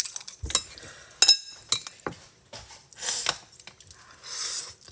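Chopsticks clicking and clinking, with one ringing clink about one and a half seconds in, then noodles slurped in two short hissy sucks in the second half.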